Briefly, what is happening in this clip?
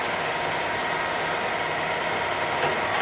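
Clausing Colchester 17x80 lathe running steadily in a high spindle speed, with a steady whine from its gearing.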